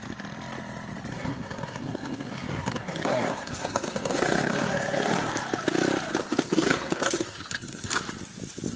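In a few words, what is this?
motorcycle engine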